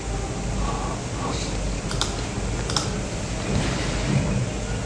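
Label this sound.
computer clicks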